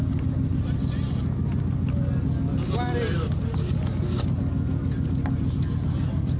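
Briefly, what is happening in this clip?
A steady low engine drone.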